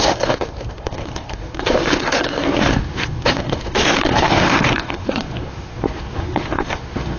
Soundscapes > Nature
Footsteps recorded on pebbles at Ushant, recorded with a Zoom H4N Pro